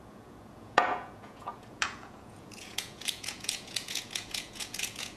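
Two sharp knocks, then a hand-twisted black pepper grinder grinding peppercorns: a quick run of dry, rasping clicks, about six a second, for roughly three seconds.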